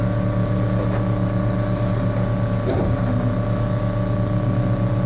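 Steady electrical mains hum in an old recording's sound, with a faint short sound about three seconds in.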